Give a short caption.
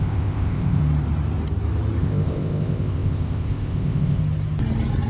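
Cars driving out one after another on a wet road, their engines and exhausts giving a loud, continuous low rumble.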